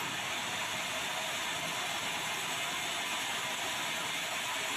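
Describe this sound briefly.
Band sawmill running steadily while sawing dry bengkirai (yellow balau) hardwood.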